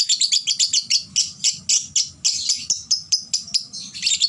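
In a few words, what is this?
lovebird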